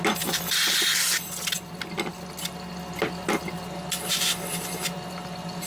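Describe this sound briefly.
Aluminium scoop coater knocking and clinking against the washout sink as it is handled and scrubbed with a gloved hand during emulsion cleanup.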